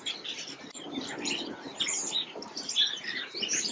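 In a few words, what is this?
songbird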